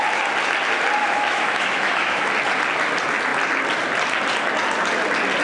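Audience applauding steadily, with a held high note fading out about one and a half seconds in.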